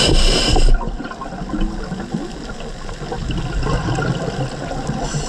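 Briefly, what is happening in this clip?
Scuba diver breathing through a regulator underwater.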